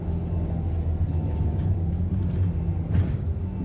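A public-transport vehicle heard from inside its cabin: a steady low motor hum with running noise that shifts slightly in pitch, and a brief hiss about three seconds in.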